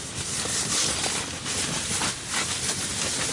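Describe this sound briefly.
Irregular rustling and crinkling with scattered light knocks: camping gear or bedding being handled.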